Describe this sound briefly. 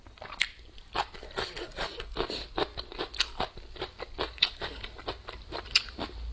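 A person chewing and biting food (pork ribs and green chili peppers) close to a clip-on microphone: a continuous run of crunches and small clicks.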